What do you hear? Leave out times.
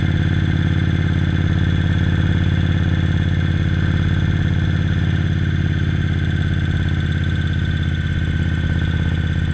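Indian Scout motorcycle's V-twin engine running at a steady cruise, with no change in pitch or loudness.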